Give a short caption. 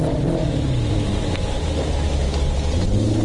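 Sports car engines running loud as cars drive off.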